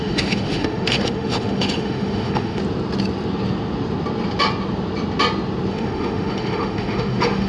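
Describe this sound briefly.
Thin sheet metal clinking and clanking as it is handled and cranked through the rolls of a hand-operated 3-in-1 shear, brake and slip-roll machine. The sharp metallic clinks come irregularly.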